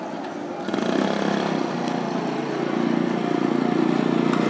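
Motorcycle engine running, starting about a second in and growing steadily louder.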